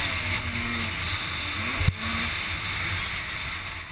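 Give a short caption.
Kawasaki KX85 two-stroke motocross bike engine revving up and down repeatedly as it is ridden hard through the gears, with the throttle backed off now and then.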